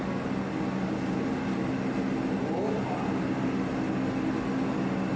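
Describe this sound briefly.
Steady mechanical hum with an even low drone from a motor-driven, gas-heated rotating kadayıf griddle as it turns.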